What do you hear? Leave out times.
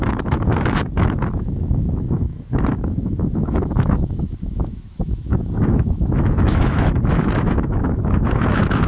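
Strong wind buffeting the microphone in uneven gusts.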